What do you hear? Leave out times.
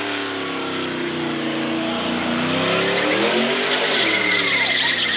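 A car engine revving hard.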